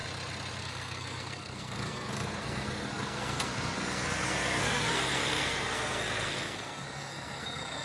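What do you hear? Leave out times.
Diesel engine of a JCB 3DX backhoe loader running under work as it digs soil and loads it into a tractor trolley, its engine note shifting as the arm is worked.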